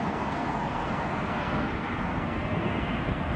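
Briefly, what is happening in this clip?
Jet airliner taking off: a steady, loud rushing noise from its engines at takeoff thrust.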